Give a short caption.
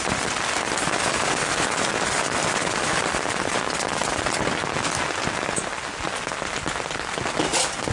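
Rain pattering on a tent's fabric and clear plastic window, heard from inside the tent as a dense patter of individual drops.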